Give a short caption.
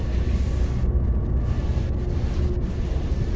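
Steady low rumble of background room noise in an office-building lobby, with a faint hum and no distinct events.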